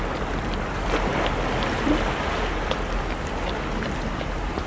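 Steady wash of the sea on a rocky reef shore, mixed with wind, with a few faint clicks.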